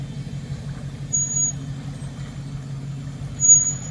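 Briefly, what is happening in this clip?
Nissan Titan pickup's V8 engine running at a low, steady pitch as the truck creeps down the bank into a shallow river.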